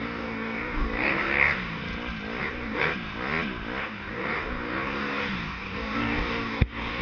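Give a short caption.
Motocross dirt bike engine revving up and down repeatedly as it is ridden round the track.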